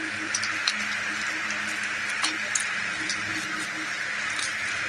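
Plastic shrink wrap being peeled and torn off a small box, giving a few scattered faint crackles and clicks over a steady low hum and hiss.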